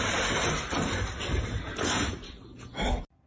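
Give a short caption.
A person laughing in two runs of quick, evenly spaced bursts.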